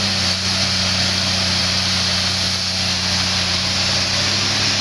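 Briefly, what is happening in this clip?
Komatsu PC300 hydraulic excavator's diesel engine running under working load as it digs and loads coal.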